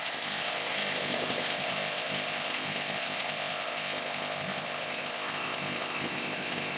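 Evinrude Yachtwin small twin-cylinder two-stroke outboard motor running steadily, just after a hard start. A few brief knocks come about one and a half seconds in.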